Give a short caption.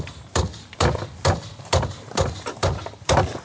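A hammer striking a tool wedged into a car's locked steel fuel filler flap to break it open.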